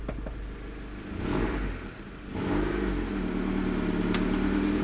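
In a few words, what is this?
car engine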